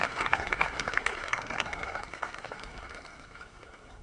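Audience applauding a graduate, the claps thinning out and fading away toward the end.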